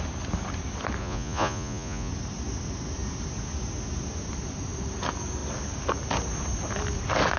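Steady, high-pitched outdoor insect chorus, with a few brief scratchy strokes over it, the strongest shortly before the end.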